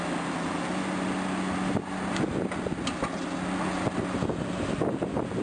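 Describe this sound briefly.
Diesel engine of a Caterpillar tracked excavator running steadily under load, with scattered knocks and clanks of the bucket and dirt as it loads a dump truck.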